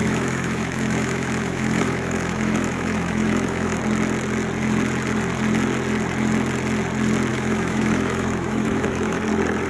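Homemade pool ball polisher running steadily: its electric motor hums while the carpet-lined bucket oscillates and spins, rolling the pool balls around against the pad and each other.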